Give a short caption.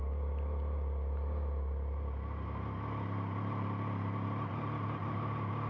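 2010 Triumph Street Triple R's 675 cc inline three-cylinder engine idling steadily through its stock exhaust.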